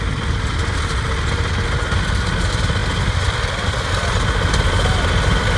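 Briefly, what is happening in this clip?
Small farm tractor diesel, a T-25, running steadily as it tows a finger-wheel hay rake.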